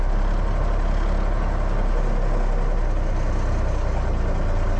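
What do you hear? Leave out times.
Heavy 5-ton 6x6 military truck's engine running as the truck drives, with a steady low rumble.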